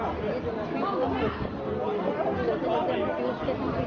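Chatter of people talking close by, overlapping voices with no clear words, amid a busy pedestrian crowd.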